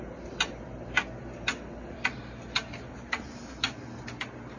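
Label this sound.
cuckoo clock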